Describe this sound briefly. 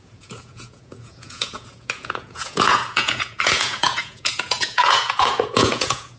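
Close-up handling of a nail polish bottle, its cap and brush and a clear plastic box.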